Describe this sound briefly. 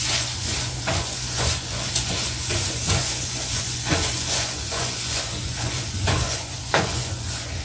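Wooden spatula stirring and scraping an eggplant and egg mixture in a frying pan over a steady sizzle.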